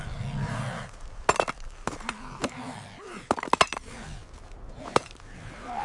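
Sharp knocks and cracks, several in quick succession from about one and a half seconds in, with a last single one near the end, after a low, wavering voice-like sound at the start.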